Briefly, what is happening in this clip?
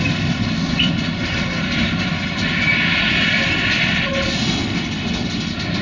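Train running along the track.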